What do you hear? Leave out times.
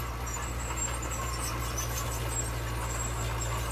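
Komatsu D20P crawler bulldozer's diesel engine running steadily, with squealing and clatter from its steel tracks.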